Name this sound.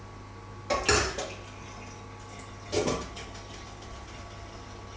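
pots and pans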